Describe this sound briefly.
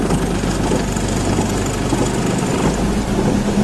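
Vehicle engine idling, heard from inside the cabin in stop-and-go traffic, over a steady hiss of rain.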